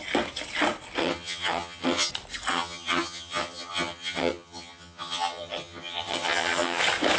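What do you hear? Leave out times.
Hard clear ice being bitten and chewed close to a microphone.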